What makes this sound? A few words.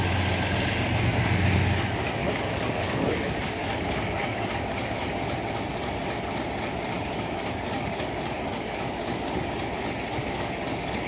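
diesel locomotive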